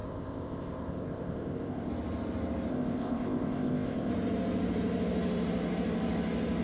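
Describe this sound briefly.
Diesel-hauled passenger train passing close by.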